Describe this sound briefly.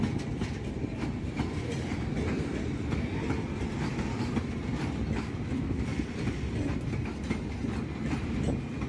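Freight train of mining hopper wagons rolling past: steady rumble of steel wheels on rail with a continual clickety-clack over the rail joints.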